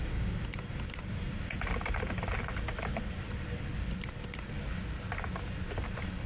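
Typing on a computer keyboard: irregular keystrokes, with a few sharper clicks among them, over a steady low hum.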